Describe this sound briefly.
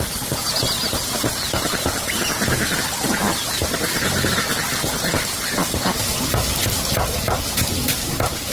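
Cleaver chopping a pile of leafy greens on a tarp laid on the ground: a few scattered chops.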